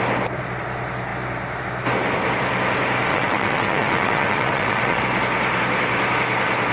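Sightseeing boat's engine running steadily, a low hum under an even rushing of wind and water.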